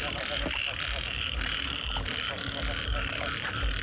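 Frogs croaking in a chorus, many short calls repeating over a steady high-pitched buzz, with one knock under a second in.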